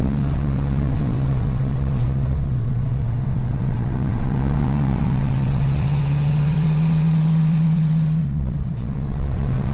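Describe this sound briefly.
Race car engine at hard throttle, heard from inside the stripped cabin, its note climbing through the revs and dropping back several times as the driver shifts and lifts.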